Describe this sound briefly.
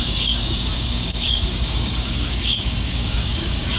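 Steady outdoor insect chorus, a continuous high hiss.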